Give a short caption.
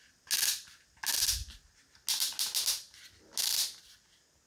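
Rapid ratcheting clicks in four short runs, from a part of a Parkside 12 V cordless drill-driver being turned by hand.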